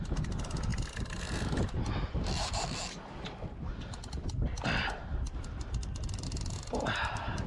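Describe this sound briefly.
Wind rumbling on the microphone on an open boat, with intermittent mechanical clicks and whirs from a heavy fishing reel as line is worked against a hooked shark.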